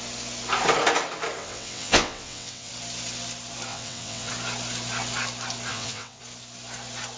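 Chicken pieces sizzling steadily in a frying pan while a plastic spatula stirs instant mashed potato flakes into milk in a saucepan, with a louder scrape about half a second in and a sharp knock against the pot about two seconds in.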